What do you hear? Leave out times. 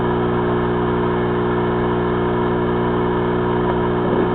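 Steady electric hum with several pitches stacked.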